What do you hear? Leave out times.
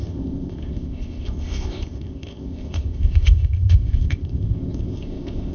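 A person chewing and biting into a cheeseburger slider, with scattered small wet mouth clicks.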